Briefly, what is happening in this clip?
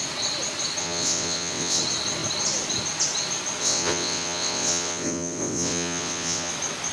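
Tropical rainforest ambience.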